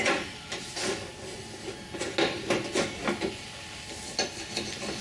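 Thin aluminium sheet-metal parts being handled and slid together: a rudder horn rib slipping inside the aluminium rudder skin, with a scatter of light clicks, taps and scrapes.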